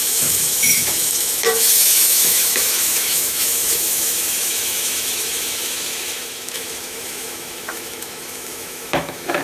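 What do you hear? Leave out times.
Tomato gravy sizzling in a nonstick wok.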